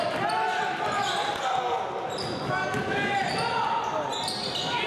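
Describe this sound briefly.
Sounds of a basketball game in a large gym: voices of players and spectators calling out, with a basketball bouncing on the hardwood court.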